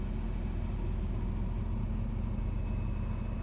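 Diesel tractor engine running steadily, powering the hydraulics that fold a sprayer's booms.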